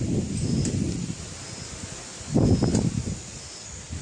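Handling noise as a phone camera is moved and turned around, with rustling: a low, uneven rumble and a louder scuff about two and a half seconds in.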